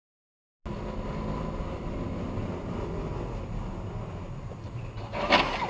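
Dashcam recording: after a second of dead silence, steady car engine and road noise starts abruptly, then a short, loud crash near the end, a scooter colliding with a taxi.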